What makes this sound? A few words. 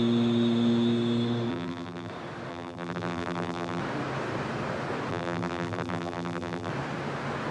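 Quran recitation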